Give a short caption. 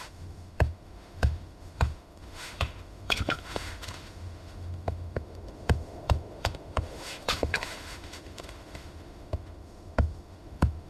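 Hatchet splitting kindling on a wooden chopping block: about seventeen sharp chops in three short runs, with brief pauses between.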